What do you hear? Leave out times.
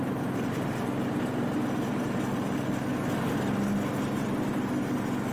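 Craftsman T100 riding lawn tractor running with its throttle up and blades engaged, cutting grass: a steady engine drone with the whir of the mower deck.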